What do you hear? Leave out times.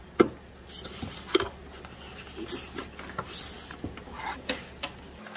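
Scattered knocks and clicks of metal parts being handled in the engine bay.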